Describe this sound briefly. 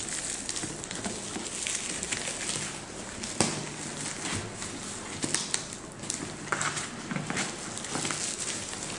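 A cardboard shipping parcel being cut and torn open by hand: irregular scraping, tearing and crinkling of cardboard, packing tape and bubble wrap.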